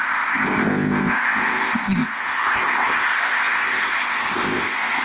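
Raccoon mother growling low in rough spells over a steady hiss, with a short knock about two seconds in.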